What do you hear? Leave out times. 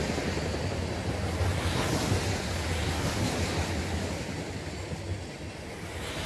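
Freight train led by three EMD diesel locomotives, an SD9043MAC and two SD40-2s, approaching and passing at speed.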